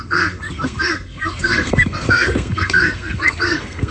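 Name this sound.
duck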